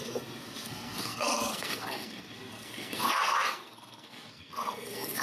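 A dog growling and barking in several short outbursts, the loudest about halfway through.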